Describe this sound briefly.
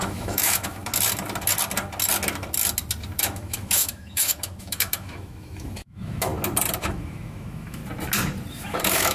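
Hand ratchet wrench clicking in runs of rapid clicks as a bolt on a bus bay door's strut bracket is turned.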